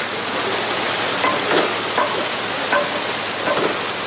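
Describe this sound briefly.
A steady hissing rush, as of running water, with faint short voices calling out several times.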